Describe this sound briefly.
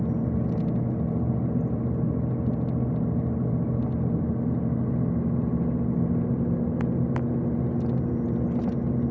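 Cabin noise inside a MAZ-251 intercity coach cruising at steady speed: a steady diesel engine drone under road noise, with occasional light clicks.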